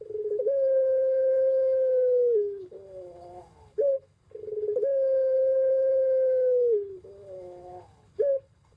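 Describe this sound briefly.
Ringneck dove (puter pelung) cooing.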